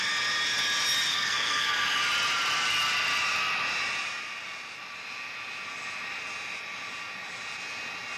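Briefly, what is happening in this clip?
Jet airliner engines whining.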